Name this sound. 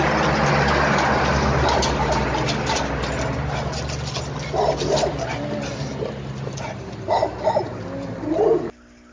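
dog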